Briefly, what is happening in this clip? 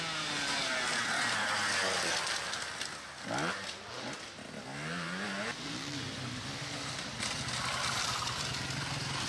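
Enduro dirt bike engines revving and accelerating along a muddy forest trail, the engine pitch rising and falling again and again as riders work the throttle through the turns.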